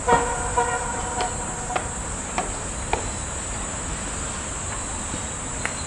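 Insects chirring steadily at a high pitch. About a third of half a second in, a brief, slightly louder tonal sound with several overtones lasts about a second, and a few faint clicks follow.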